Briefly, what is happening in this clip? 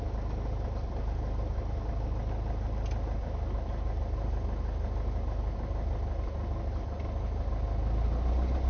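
Single-engine light aircraft's piston engine and propeller running steadily, heard from inside the cockpit during the landing rollout.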